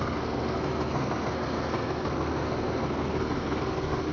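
Tractor diesel engine idling steadily.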